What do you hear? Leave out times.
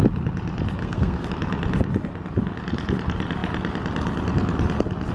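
Boat diesel engine running steadily under way, mixed with rushing water and wind buffeting the microphone.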